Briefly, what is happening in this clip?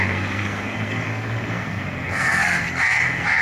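A crow cawing.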